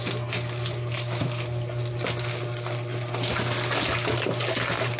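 Scissors snipping through plastic wrapping around a bottle, with the plastic crinkling. A few separate clicks come first, then denser rustling toward the end, over a steady low hum.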